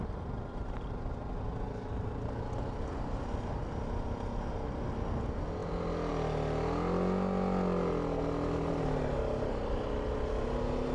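BMW G310 GS single-cylinder motorcycle engine running while riding a gravel track, over a steady rumble of road noise. About five and a half seconds in, the engine revs up and then drops back within a couple of seconds, then runs steadily with its pitch creeping up near the end.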